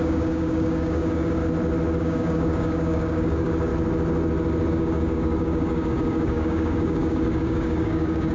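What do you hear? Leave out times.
Amphibious gyroplane's engine and propeller running steadily in cruising flight, a loud, even drone.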